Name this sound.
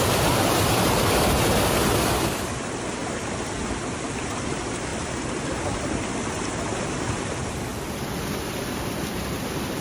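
waterfall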